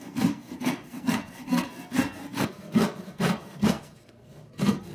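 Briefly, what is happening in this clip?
Hand saw crosscutting a wooden board.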